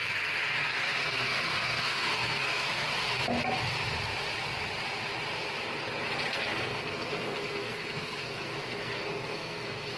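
Hot sugar syrup hitting gram flour roasted in ghee, sizzling and bubbling in the pan as it is stirred with a steel spoon. The sizzle is loudest at first and slowly dies down, with one clink of the spoon against the pan about three and a half seconds in.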